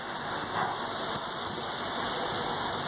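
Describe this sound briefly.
Steady rushing noise of wind and water alongside a moving ship.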